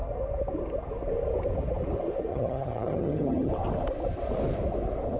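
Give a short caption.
Muffled underwater noise picked up by a submerged camera: a low, wavering gurgling rumble of moving water with scattered small clicks.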